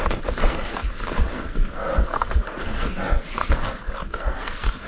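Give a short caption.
Mountain bike ridden over a dirt and leaf-strewn forest trail: tyres rolling and crunching over the ground, with frequent knocks and rattles from the bike as it rides over roots and rocks, under a constant low rumble.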